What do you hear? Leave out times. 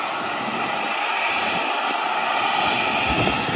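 Airbus A321neo's jet engines running at low power as the airliner taxis along the runway: a steady jet hiss.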